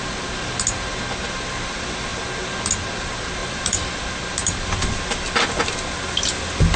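A few scattered single computer clicks, about five spread over several seconds, over a low steady room hum, then a duller, louder knock near the end.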